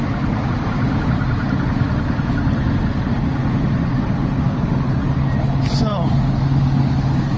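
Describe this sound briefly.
A motor engine running steadily with a low rumble and a constant low hum.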